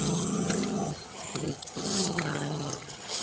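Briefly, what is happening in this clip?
Dogs growling over their bones: about five long growls, each wavering in pitch.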